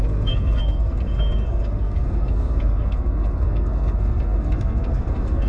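Inside a semi truck's cab while driving at low speed: steady low engine and road rumble, with faint light ticks throughout.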